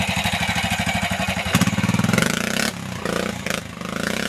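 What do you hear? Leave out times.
Vintage trial motorcycle engine working at low speed, blipped and revved over and over, its pitch rising on each throttle opening and dropping back between them.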